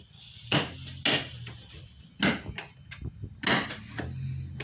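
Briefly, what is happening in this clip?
Clear plastic tub being handled and shifted on a table: a series of sharp plastic knocks and thumps.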